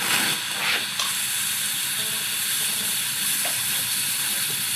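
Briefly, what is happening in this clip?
TIG welding arc on a thin stainless steel exhaust pipe joint, fused without filler rod.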